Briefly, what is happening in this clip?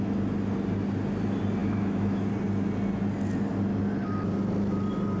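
Heavy diesel engine of road-paving machinery running steadily: a loud, even, low drone that does not change.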